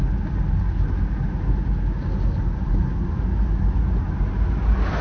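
Steady low rumble of a car driving, heard from inside the cabin, with a brief hiss near the end.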